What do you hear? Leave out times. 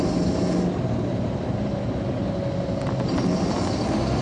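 Caterpillar C13 ACERT inline-six diesel engine of a NABI 40-foot transit bus, heard from on board while the bus is under way.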